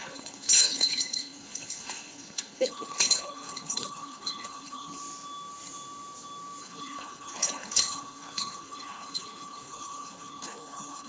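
Scattered light clicks and clinks of hard plastic teething toys being handled and knocked about, loudest about half a second in, around three and a half seconds in and around seven and a half seconds in. Under them is a steady low hum, and a steady high tone comes in about three seconds in.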